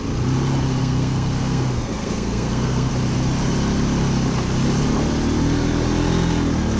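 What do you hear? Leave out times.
Vehicle engine running and revving, its pitch rising and falling, under a steady rushing noise.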